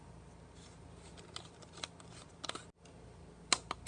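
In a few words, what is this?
lamp socket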